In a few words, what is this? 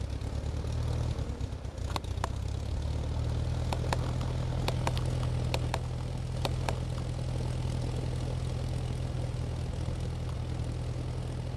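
aircraft engine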